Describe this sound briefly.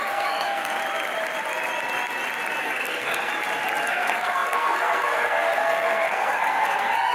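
Concert audience applauding, with shouts and whoops over steady clapping.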